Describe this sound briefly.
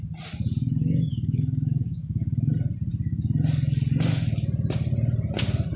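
A small engine running steadily, with a fast, even low pulse.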